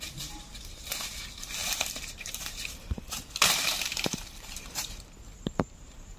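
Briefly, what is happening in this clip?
Dry leaf litter crunching and rustling under footsteps and handling, with many scattered sharp crackles and clicks.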